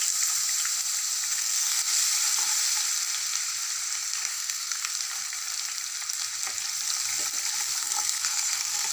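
Urad dal sizzling steadily as it fries in hot oil with mustard seeds, cumin and curry leaves in a nonstick kadai, stirred with a wooden spatula.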